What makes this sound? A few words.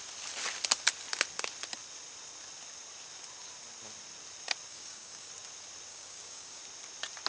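knife cutting wood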